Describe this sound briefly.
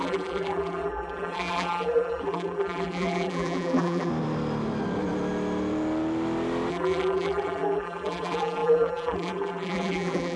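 Stock car engine heard from inside the cockpit, lapping a short oval.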